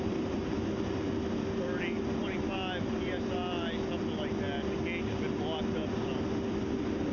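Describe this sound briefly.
A fire engine's Cummins ISL9 diesel runs steadily at pumping speed, about 1,400 rpm, while the pump drafts, and water rushes out of a 2-1/2-inch hose monster flow-test device. Indistinct voices come and go over it.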